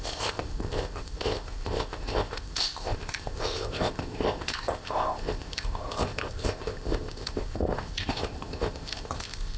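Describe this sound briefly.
Close crunching and chewing of crisp unripe green mango dipped in chili salt: repeated sharp crunches as it is bitten and chewed.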